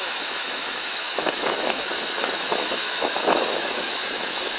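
Steam locomotive standing at the platform, venting steam with a loud, steady hiss, with a few short knocks in the middle.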